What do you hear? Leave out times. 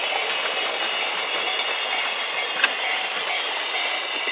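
Koki container flat wagons of a freight train rolling past, a steady loud rush of wheels on rail with clattering joints.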